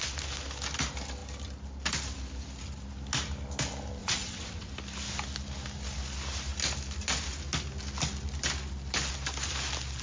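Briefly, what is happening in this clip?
Irregular sharp clicks and cracks of bamboo canes, twigs and dry leaves being pushed aside and handled in a bamboo thicket, over a steady low hum.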